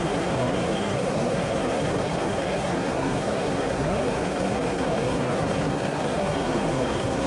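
Steady mechanical noise of an industrial french fries processing line running: conveyor motors and potato strips moving along stainless-steel conveyors, with a faint high whine that comes and goes.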